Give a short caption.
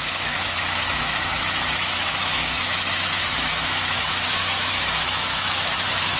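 SUV engine held at steady high revs during a burnout. A rear wheel spins with its tire burned off, and the bare rim grinds on the pavement, throwing sparks. A steady harsh hissing scrape sits over a low engine drone.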